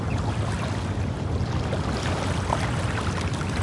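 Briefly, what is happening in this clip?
Small waves washing and lapping onto a pebble beach.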